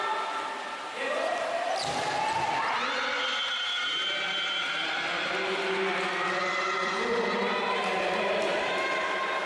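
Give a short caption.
Indoor volleyball match in an echoing hall.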